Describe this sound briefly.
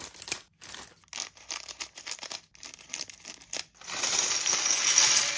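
Toy packaging being opened by hand.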